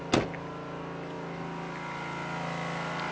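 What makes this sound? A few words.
engine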